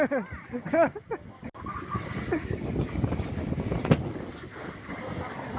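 Skyrush roller coaster train rolling along the track back toward the station with a steady rumble, and one sharp clunk about four seconds in.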